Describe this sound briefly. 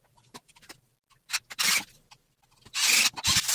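Cordless drill/driver briefly running the mounting screws of a GFCI outlet into the electrical box.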